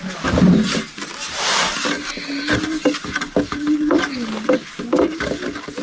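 A long, thin wooden rolling pin rolling lavash dough on a round wooden board, with soft rubbing and scattered sharp wooden clicks and knocks as the pin is pushed and lifted.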